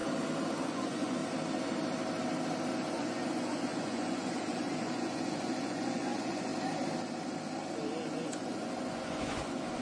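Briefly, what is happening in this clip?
JCB 3DX backhoe loader's diesel engine running steadily under load as the hydraulic backhoe arm digs mud and shifts a concrete pole. A few engine tones come and go as the hydraulics work.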